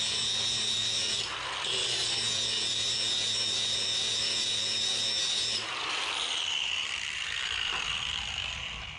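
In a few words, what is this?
angle grinder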